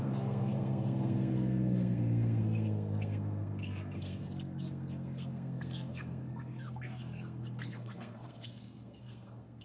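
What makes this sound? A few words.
vehicle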